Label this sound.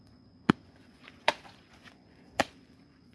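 digging tool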